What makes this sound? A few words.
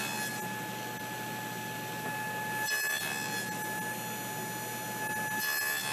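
table saw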